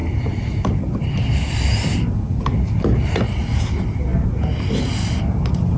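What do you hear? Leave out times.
Hand working the metal parts of a Baldwin 6020 mortise lock case.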